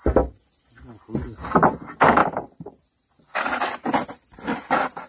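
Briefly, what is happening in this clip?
Steady high-pitched chirring of insects.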